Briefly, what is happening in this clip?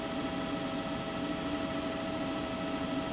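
Steady engine noise of the news helicopter carrying the camera: an even roar with several steady whining tones over it, unchanging throughout.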